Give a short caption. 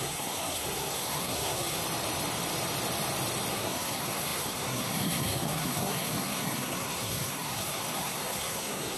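Steady noise of storm wind and sea heard on board a container ship pitching through heavy waves.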